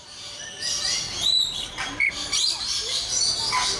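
Lorikeets giving a few short, high chirps and squeaks at intervals, with a sharp one about two seconds in and a short falling call near the end.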